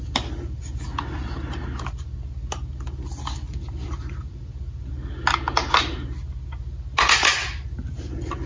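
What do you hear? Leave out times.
Scattered sharp clicks and knocks of a Hi-Point 995TS 9mm carbine's polymer stock and steel parts being handled and put back together, a pin being fitted.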